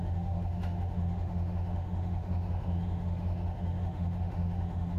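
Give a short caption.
Steady low electric hum of a heat-embossing press running while it holds a garment under pressure.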